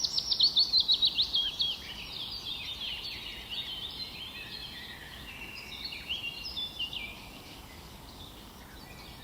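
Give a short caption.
Songbirds singing and chirping quietly.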